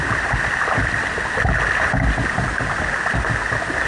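Kayak paddling heard close up: paddle strokes and water slapping against the plastic hull, with irregular knocks, the two loudest about a third and halfway through.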